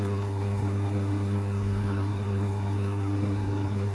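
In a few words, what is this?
hum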